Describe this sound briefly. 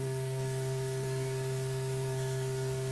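Steady hum with a few fixed tones over an even hiss: the background noise of an old film soundtrack, with no sound of the action on screen.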